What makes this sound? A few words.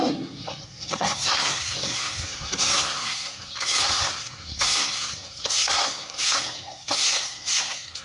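broom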